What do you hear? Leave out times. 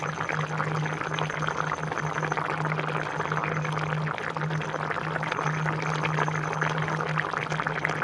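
Mutton curry boiling in a pot, a dense crackle of bubbling and popping, with a steady low hum under it.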